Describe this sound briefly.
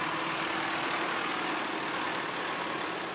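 Diesel engines of several farm tractors running as they drive slowly past one after another on a wet street, with tyre hiss on the wet road.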